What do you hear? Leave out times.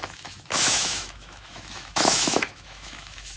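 Hands squeezing, pressing and rubbing loose crumbled chalk powder.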